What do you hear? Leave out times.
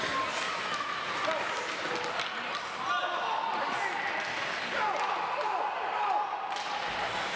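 Spectators' and players' voices calling out across an indoor ice rink during hockey play, with occasional sharp knocks of puck and sticks against the boards.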